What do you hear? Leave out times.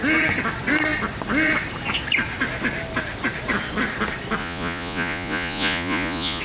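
Ducks quacking.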